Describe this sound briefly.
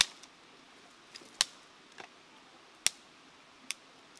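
About fifteen sharp clicks or snaps at irregular intervals.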